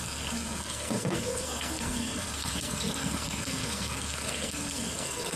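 Breaded crab pieces frying in oil in a wok over a wood fire: a steady soft sizzle with scattered small pops, and two louder pops a little over a second in.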